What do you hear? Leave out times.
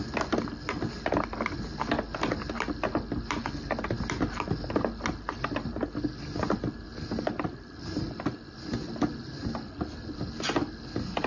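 Vintage 1970s Casdon toy washing machine running its main wash: the small motor hums steadily while the drum turns, with many irregular clicks and knocks from the drum and mechanism.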